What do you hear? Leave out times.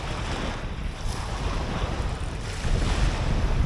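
Wind buffeting the microphone over small waves lapping in shallow water at the shoreline.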